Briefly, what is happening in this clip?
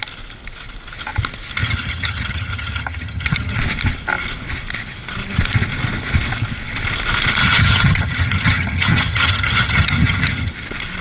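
Skis scraping and hissing over snow on a mogul run, with frequent sharp knocks and clatters as the skis strike the bumps and the poles plant. Picked up by a camera worn by the skier.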